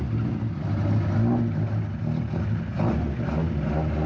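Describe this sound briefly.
Lada 2107 rally car's 1.9-litre engine running and being revved again and again, its pitch rising and falling between revs.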